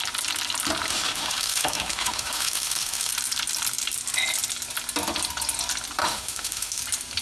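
Flour-coated macaroni deep-frying in medium-hot oil, a steady dense sizzle and crackle, with a few knocks about a second apart here and there as a wire skimmer moves between the pot and a bowl.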